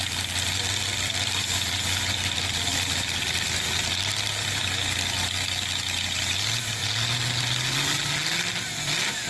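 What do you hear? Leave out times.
Ford 400 V8 engine of a hot saw (racing chainsaw) running at a loud, steady idle.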